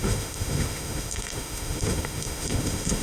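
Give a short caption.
Irregular clicks and knocks heard underwater.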